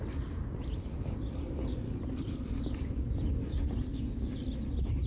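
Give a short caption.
Small birds chirping in short scattered calls over a low steady rumble.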